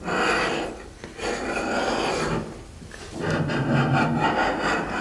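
Steel dividers scribing arcs into a sheet of tin plate: the point scratches across the metal in three strokes, the last one the longest at about two seconds.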